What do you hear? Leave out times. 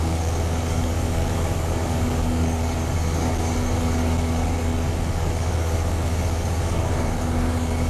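Hi-Max ultralight aircraft's engine and propeller running steadily in cruise flight: a constant low drone, heard from inside the cockpit.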